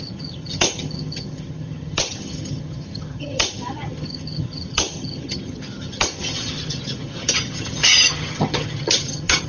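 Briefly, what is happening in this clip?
Hand hammer striking a steel machete blade, forged from a sprocket, on a steel anvil.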